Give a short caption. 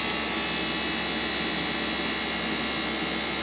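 Steady machine hum and fan noise with several constant high tones, unchanging throughout.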